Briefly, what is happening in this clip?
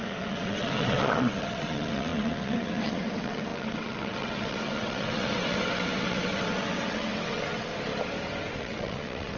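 Jeep Renegade's engine working at low speed as it crawls over rock ledges, its note rising and falling as the throttle comes on and off, with a few sharp knocks from the tyres and underbody on rock.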